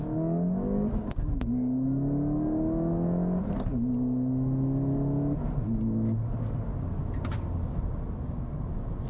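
The 2014 Ford Fiesta ST's 1.6-litre turbocharged EcoBoost four-cylinder accelerates through the gears of its six-speed manual. The revs climb and then drop at upshifts about one and a half and three and a half seconds in. They dip again around five and a half seconds in and settle into a steadier run under road noise.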